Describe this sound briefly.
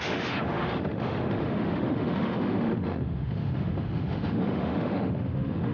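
Loud, rumbling noise that swells and eases unevenly, typical of wind buffeting the microphone.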